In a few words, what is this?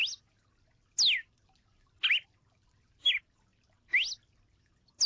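red-cowled cardinal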